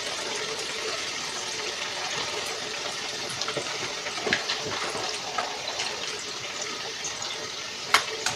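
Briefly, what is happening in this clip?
Urad dal vada batter deep-frying in hot oil in an iron kadai.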